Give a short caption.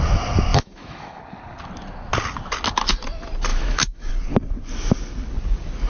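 Gunshots at a 3-Gun match: about eight sharp reports at uneven intervals, some loud and close, others fainter.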